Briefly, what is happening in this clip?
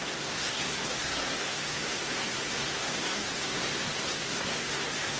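Steady rain falling, an even hiss.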